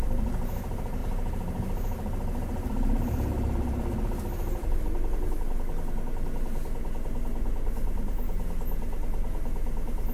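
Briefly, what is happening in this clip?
City bus engine and drivetrain running, heard from inside the passenger cabin as a steady low rumble.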